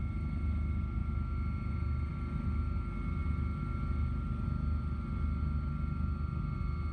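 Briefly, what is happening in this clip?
Helicopter in flight heard from inside the cabin: a pulsing low rotor and engine rumble with a steady high turbine whine over it.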